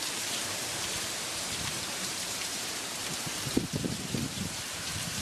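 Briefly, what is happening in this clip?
Heavy, steady hurricane rain pouring down, a dense even hiss of falling water.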